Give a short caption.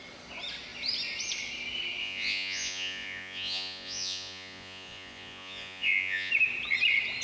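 Small birds chirping and twittering throughout.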